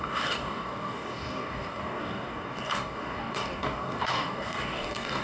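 Light rustling and a few short ticks of a flat reed weaver being drawn out from between the reed spokes of a woven basket. The sharpest tick comes a little past the middle.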